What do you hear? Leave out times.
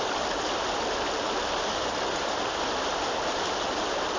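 Steady, unbroken rush of a river's choppy, flowing water.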